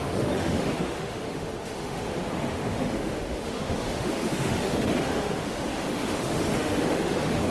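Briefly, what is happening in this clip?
Ocean surf.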